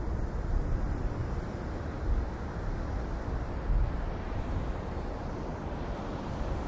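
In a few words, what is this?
wind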